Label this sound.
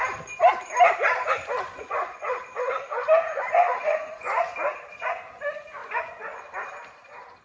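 dog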